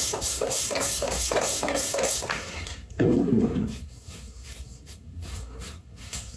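Spray bottle of leave-in conditioner spritzing onto hair in quick pumps, about four or five a second. A little past two and a half seconds in comes a single louder dull thump, then fainter spritzes.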